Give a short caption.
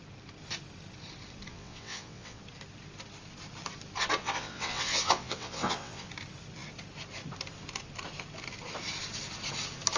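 Small craft scissors snipping around a stamped flower cut from cardstock: quiet, irregular short snips, with a few louder clusters of cuts.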